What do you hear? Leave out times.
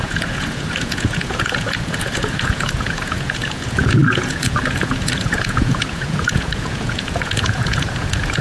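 Underwater sound picked up through a camera housing.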